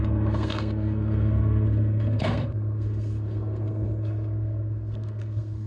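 Steady low hum of an idling vehicle engine, fading slightly, with one sharp clack about two and a half seconds in. Faint scratches of a pen writing on a paper envelope follow.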